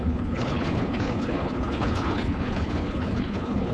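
Motorhome engine running at low speed as the van creeps into a parking spot, heard from inside the cab: a steady low hum with scattered light clicks and rattles.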